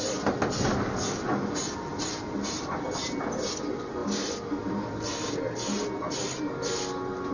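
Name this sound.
spray can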